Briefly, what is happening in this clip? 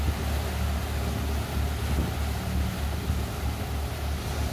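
Tour boat's engine running steadily with a deep, throbbing drone, over the constant rush of water churned up in its wake.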